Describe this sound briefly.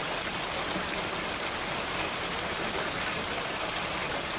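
Steady rain-like noise: an even hiss with fine pattering that does not change.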